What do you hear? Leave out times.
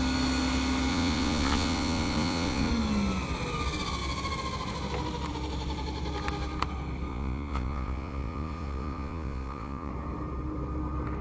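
Scale radio-controlled Bell 429 model helicopter hovering with a steady whine.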